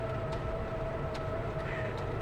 Kienberg, Berlin - summer bobsled run
During 2017, the IGA (international garden show) took place in this area. For some reason and among others, they built a summer bobsled run into the park. Only a few people seem to enjoy it, on a late winter Friday afternoon. The whole construction is constantly emitting mechanical and electric sounds. A questionable pleasure to my ears...
(SD702, SL502 ORTF)